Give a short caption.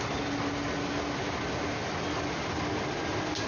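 Steady rushing noise of rain.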